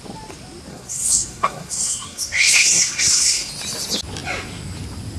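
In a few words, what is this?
monkey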